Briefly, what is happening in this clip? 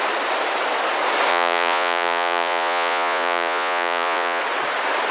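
Small ocean waves washing onto a sandy beach.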